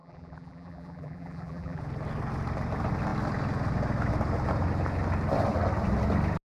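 Small compact tractor's engine running as it drives up, growing louder as it comes closer, then cutting off suddenly near the end.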